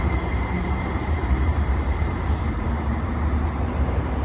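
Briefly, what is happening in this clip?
Sound Transit Link light rail train pulling away from the platform over a steady low rumble.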